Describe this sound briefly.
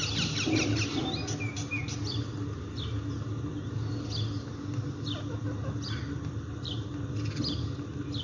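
Birds chirping.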